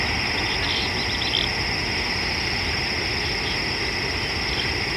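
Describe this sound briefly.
Steady chorus of crickets and other insects: an unbroken high-pitched trilling, with faint scattered chirps on top and a low steady rumble underneath.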